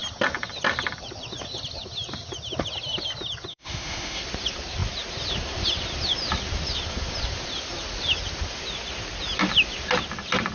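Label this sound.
tool strikes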